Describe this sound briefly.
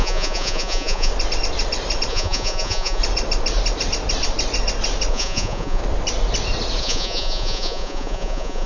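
Hummingbird calls.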